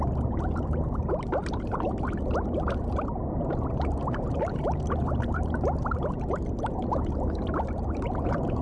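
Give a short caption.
Underwater water ambience: continuous bubbling and gurgling, full of quick blips that rise in pitch, over a steady low rumble.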